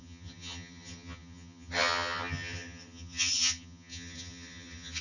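Waxed paper wrapper of a White Rabbit milk candy rustling and crinkling in the hands as it is unwrapped, in a burst about two seconds in and a short crackle about a second later, over a steady low hum.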